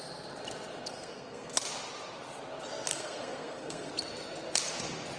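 Badminton rackets striking a shuttlecock in a rally: a few sharp hits one to three seconds apart, over the steady murmur of an indoor hall.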